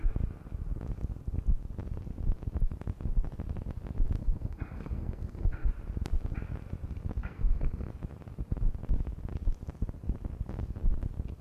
Anyksciai, Lithuania, in the crack of ice
contact microphones placed in the crack of ice on a bank of river